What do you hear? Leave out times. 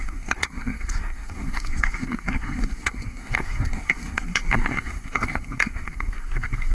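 Mountain bike rolling fast over a bumpy dirt singletrack, picked up by a GoPro camera.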